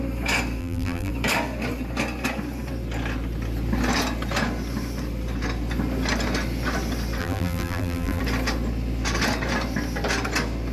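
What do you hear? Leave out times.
Hitachi Zaxis 110 excavator's diesel engine running steadily under hydraulic load, its level shifting a few times as the boom and bucket move, heard from the operator's cab. Over it come frequent irregular clacks and knocks as the bucket scrapes and smooths the mud of a levee slope.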